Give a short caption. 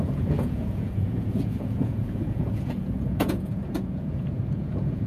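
Passenger coach of the Chennai–Trivandrum Superfast Mail rolling out, heard from inside the coach.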